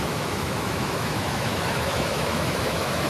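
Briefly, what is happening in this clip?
Small cascades of a rocky creek pouring over and between boulders: a steady rushing and splashing of water.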